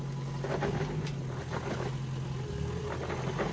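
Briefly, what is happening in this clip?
Suzuki Samurai's engine running at low revs as it crawls up a rock ledge, the revs stepping up and down a little.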